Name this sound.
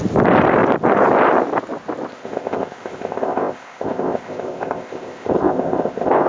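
wind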